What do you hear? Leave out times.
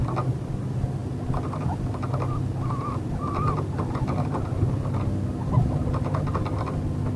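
Guinea pigs shuffling and nibbling in dry hay: a scatter of small rustles and clicks.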